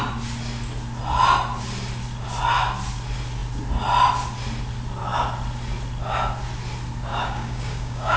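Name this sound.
breathing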